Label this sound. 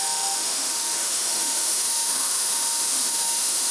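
surgical suction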